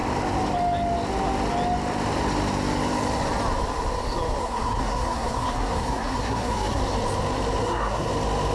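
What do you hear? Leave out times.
Mondial Turbine thrill ride's drive running as its arm lowers the gondola from the top back down to the loading platform: a steady mechanical hum with several held tones, over a heavy low rumble of wind on the microphone.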